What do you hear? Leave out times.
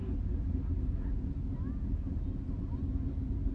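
Steady low rumble of car engines idling in drag-racing pits.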